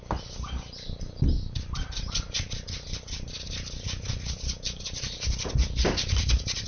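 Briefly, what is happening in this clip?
Paintbrush dabbing paint onto a hard, textured craft figure.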